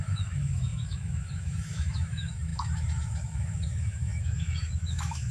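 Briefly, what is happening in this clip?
Scattered short bird chirps and a couple of brief calls over a steady low rumble, with a faint steady high whine.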